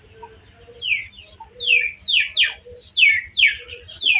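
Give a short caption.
Continuous high chirping.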